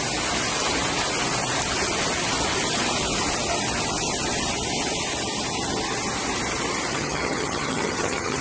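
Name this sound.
floodwater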